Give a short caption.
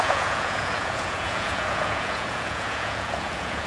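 Distant jet airliner engines roaring.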